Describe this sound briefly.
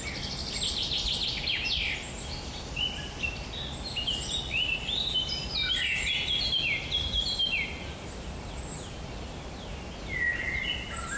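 Songbirds singing, with many short chirps, trills and gliding phrases overlapping in bursts, over a quiet low rumble.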